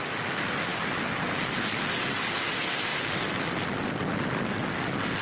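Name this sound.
waterfall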